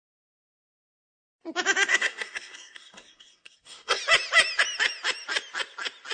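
Dead silence for nearly two seconds, then a person laughing hard in quick repeated bursts, getting louder about three and a half seconds in.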